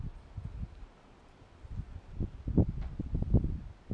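Wind buffeting the microphone in low, irregular rumbling gusts, growing louder in the second half.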